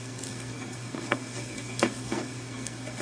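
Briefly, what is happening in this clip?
A nylon zip tie being pulled tight through a hexacopter's frame plate: a couple of small clicks.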